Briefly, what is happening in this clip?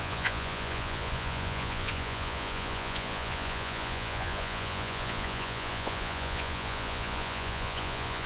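Rain falling steadily: an even hiss with scattered close drops. There are a few low bumps on the microphone.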